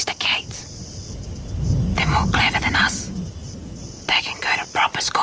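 Whispering voices in short hushed bursts, with a faint low murmur in the middle and a steady high drone of insects behind.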